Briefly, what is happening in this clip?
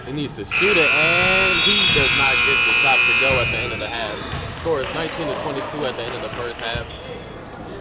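A basketball being dribbled on a gym's hardwood floor, with players' voices echoing in the hall.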